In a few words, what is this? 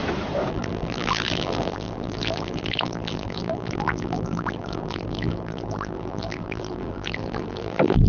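paddle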